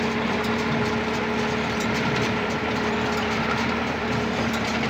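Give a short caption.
Rakovica 60 tractor's diesel engine running steadily under load while it pulls and drives an International B-43 small square baler picking up and baling hay.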